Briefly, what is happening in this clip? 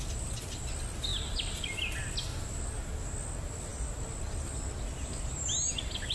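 Nature ambience: a steady high insect buzz.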